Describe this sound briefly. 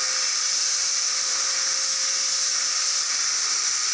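Hand-held electric die grinder running at a steady high whine while its burr ports out a two-stroke mini bike's intake manifold.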